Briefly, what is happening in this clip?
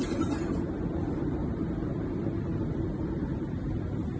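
Steady low rumble of an airliner cabin in flight, the drone of the engines and rushing air.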